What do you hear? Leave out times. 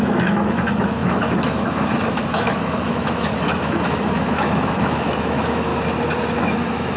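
Hyundai 220-9S crawler excavator's diesel engine running under load, its drone swelling and easing as the hydraulics work, while the bucket grinds and knocks among boulders, sending stones clattering.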